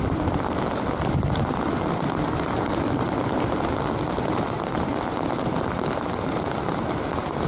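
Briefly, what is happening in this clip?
Steady rain falling on surfaces close to the microphone, a dense, even hiss with many sharp ticks of single drops.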